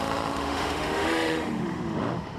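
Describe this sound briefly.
Motocross dirt bike engine revving hard, its pitch rising and falling again and again as the rider accelerates, shifts and backs off around the track.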